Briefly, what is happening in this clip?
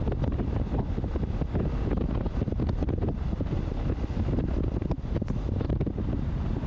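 Wind rumbling on a GoPro's microphone while riding a motorcycle on a wet road. The steady noise runs throughout.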